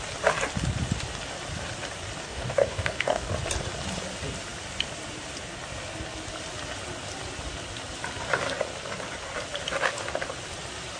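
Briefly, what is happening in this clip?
Spinach pakoras deep-frying in a pan of hot oil: a steady sizzle with a few short, louder crackles scattered through.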